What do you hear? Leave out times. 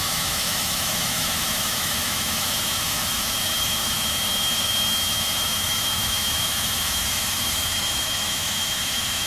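Strasburg Rail Road No. 89, a 2-6-0 steam locomotive, hissing steam.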